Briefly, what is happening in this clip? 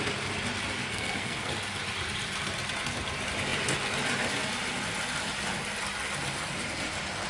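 N gauge model locomotive running on the track, its small electric motor and wheels making a steady sound.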